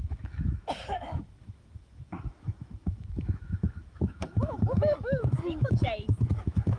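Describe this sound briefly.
A pony's hooves thudding on grass as it canters, heard throughout.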